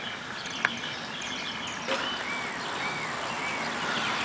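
Outdoor ambience with a bird calling a series of short arched chirps, about two a second, starting about two seconds in; a single faint click about a second in.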